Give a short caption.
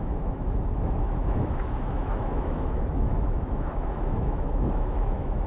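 A car driving along: steady road and engine noise with a deep, even rumble.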